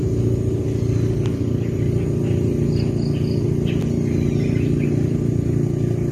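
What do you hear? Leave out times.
Outdoor ambience.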